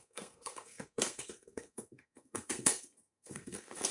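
Hands handling a hard plastic box and a paper sheet: a run of short clicks, knocks and rustles, with a sharper knock about three seconds in.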